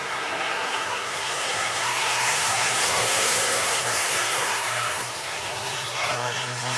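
MotoGP race bikes' four-stroke engines howling past on the track, several at different pitches. They are loudest about two and a half to three and a half seconds in, then their pitch drops as they pull away.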